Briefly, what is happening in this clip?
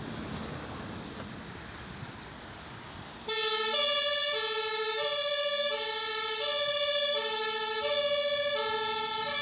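An ambulance's compressed-air two-tone horn (German Martinshorn) sounding on an emergency run.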